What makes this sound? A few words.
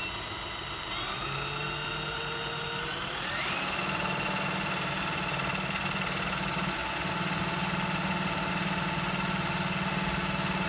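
cordless drill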